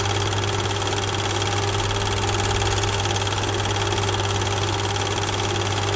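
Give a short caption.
Steady mechanical hum with a constant hiss, unchanging throughout, with a strong low drone and a few fixed higher tones.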